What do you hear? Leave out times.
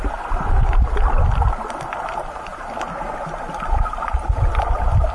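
Muffled underwater sound picked up by a camera held below the surface while snorkelling: a steady dull wash of water with irregular low thumps and sloshes from the swimmer's movement.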